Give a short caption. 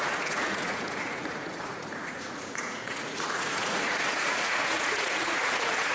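Audience applauding in a concert hall.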